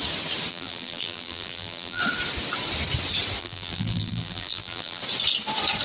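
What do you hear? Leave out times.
Rain falling and dripping, a steady hiss with many scattered small drips. Several short faint calls come through now and then.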